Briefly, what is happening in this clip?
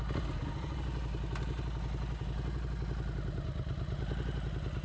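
Ducati Scrambler Desert Sled's air-cooled 803 cc L-twin engine running steadily, its pitch holding nearly even.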